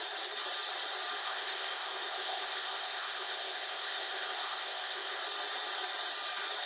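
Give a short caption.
CNC router spindle running and its bit cutting a rotating Styrofoam (EPS) block: a steady, unbroken hiss with thin, steady whining tones on top.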